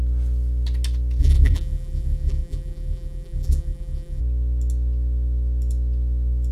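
Steady low electrical hum with computer mouse and keyboard clicks over it: a quick run of clicks about half a second in, then single clicks roughly once a second.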